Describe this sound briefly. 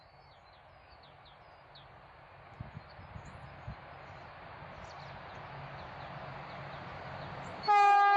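Diesel locomotive SU42-006 hauling a passenger train, its rumble slowly growing louder as it approaches.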